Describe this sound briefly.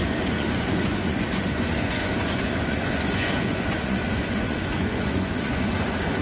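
Norfolk Southern freight train rolling slowly past at restricted speed.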